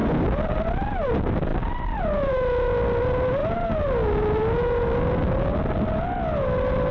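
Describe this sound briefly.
Brushless motors of a Martian 220 FPV quadcopter whining, the pitch swelling up and down several times with throttle over a steady hiss, picked up by the Runcam Swift 2 camera's built-in microphone.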